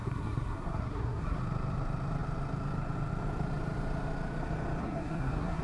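Yamaha R15M's 155 cc single-cylinder engine running under way, its pitch rising slowly and steadily as the bike gathers speed.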